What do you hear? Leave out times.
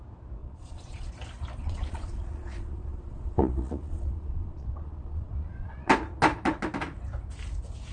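Water sloshing and splashing from a plastic bucket as a plastic litter box is rinsed, with a few sharp knocks.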